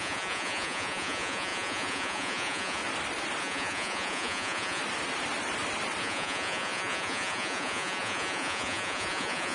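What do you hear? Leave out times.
Heavy rain falling on gravel and water-logged ground: a dense, steady hiss of drops that keeps an even level throughout.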